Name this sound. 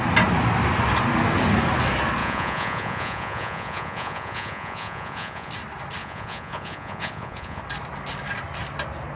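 ratchet wrench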